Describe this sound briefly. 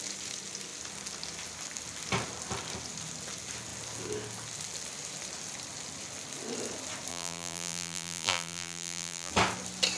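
Sliced onions and shallots sizzling in oil in a metal wok, with a metal spatula stirring them and now and then clinking sharply against the wok.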